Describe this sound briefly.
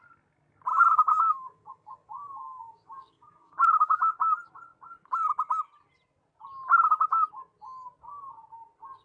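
Zebra dove (perkutut) singing.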